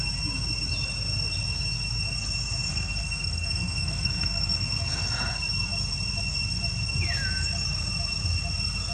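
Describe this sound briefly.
Steady, high-pitched drone of insects in tropical forest, unbroken throughout.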